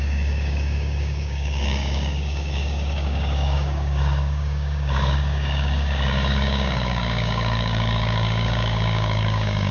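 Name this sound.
truck horn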